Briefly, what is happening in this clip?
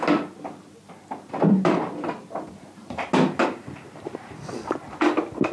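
A toddler pushing a toy plastic upright vacuum cleaner.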